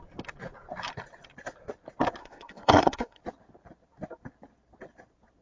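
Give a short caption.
Handling noise from a camera being moved and set up among dry leaves: irregular rustling, scraping and clicking.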